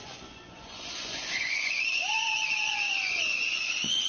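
Anar (flower-pot) firecracker fountain spraying sparks with a loud hiss that swells over the first second or so. A high whistle rises in at about one and a half seconds in and holds steady, while a second, lower whistle briefly arcs and falls away.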